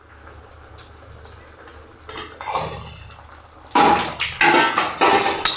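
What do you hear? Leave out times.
Metal ladle and steel lid clinking against an aluminium kadai of dal.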